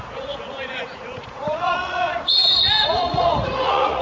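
Players shouting on a football pitch, and about two and a half seconds in a short, sharp blast on a referee's whistle, stopping play.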